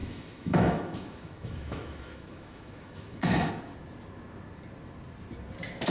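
Three darts striking a Winmau Blade 5 bristle dartboard, one sharp impact about every two and a half seconds.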